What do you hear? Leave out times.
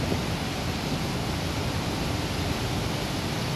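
Heavy rain pouring steadily over the city, a dense continuous hiss.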